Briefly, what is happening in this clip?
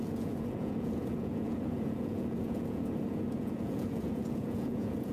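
Cabin noise inside a Boeing 737 airliner on descent: the steady drone of the engines and rushing airflow, with a constant low hum.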